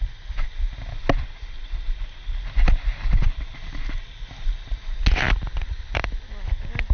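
Zip-lock plastic bag of corn bait being handled, crinkling and rustling in several short sharp bursts, the longest a little past halfway. A steady low rumble of wind or handling noise on the microphone lies under it.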